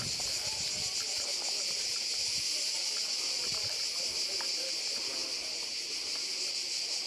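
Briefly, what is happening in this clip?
Chorus of cicadas: a loud, high, steady shrill with a fast pulsing texture.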